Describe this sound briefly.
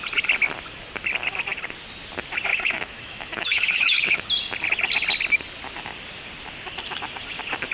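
Black stork chicks in the nest begging.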